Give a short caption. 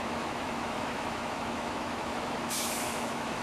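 A steady mechanical drone of fire apparatus engines running at a fire scene.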